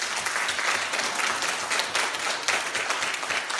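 Congregation applauding, a dense patter of many hands clapping that breaks out suddenly.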